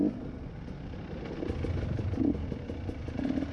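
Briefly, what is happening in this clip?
Dirt trail motorcycle engine running and revving up and down while riding over a rough, rocky track, with rattling and knocks from the bike over the bumps.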